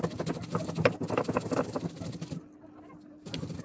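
A sil-batta: a hand-held grinding stone scraped and rubbed back and forth over wet spice masala on a stone slab, gritty and rasping, with a short pause about two and a half seconds in before the grinding resumes.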